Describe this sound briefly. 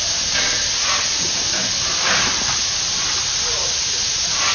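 Standing Harz narrow-gauge 2-10-2T steam locomotive 99 7241-5 hissing steadily as it vents steam.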